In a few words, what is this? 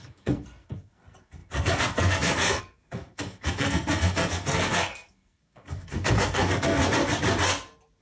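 paint scraper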